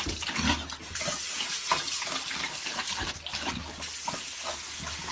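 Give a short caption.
Bathroom faucet running a thin stream into a sink basin with a steady hiss, broken by small irregular splashes as a pet drinks from the stream.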